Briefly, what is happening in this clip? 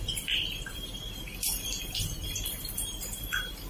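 Buckwheat-batter pakoras frying in oil in an iron kadhai: faint crackling with scattered small pops, and a few light clinks of a steel ladle against the pan.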